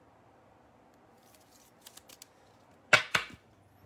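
A trading card handled in a rigid plastic toploader: a few faint light clicks, then two sharp clacks about a fifth of a second apart near the end.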